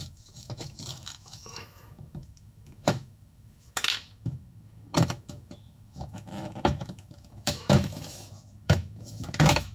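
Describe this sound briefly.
Plastic honeycomb access cover being pried off the inner panel of an Audi S3 rear door: faint handling rustle.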